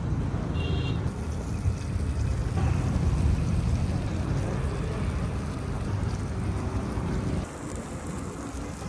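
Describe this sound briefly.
Road traffic rumbling past a street food cart, broken by several abrupt cuts.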